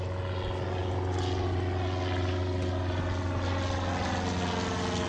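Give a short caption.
P-51 Mustang's Packard Merlin V-12 engine running at low taxi power as the fighter rolls past, a steady propeller drone.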